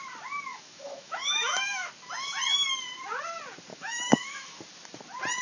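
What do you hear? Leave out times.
Three-week-old colourpoint kittens mewing over and over.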